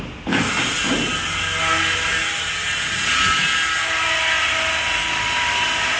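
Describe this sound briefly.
Electric motor of a window-profile copy router running with a steady high whine as it machines a white window-frame profile.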